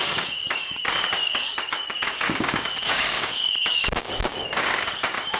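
Aerial fireworks going off in quick succession: a dense run of crackling pops with whistles, and a deeper boom about four seconds in.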